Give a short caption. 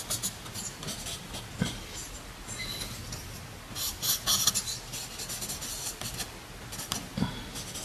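Charcoal stick scratching faintly across drawing paper in several runs of quick back-and-forth strokes, with pauses between them.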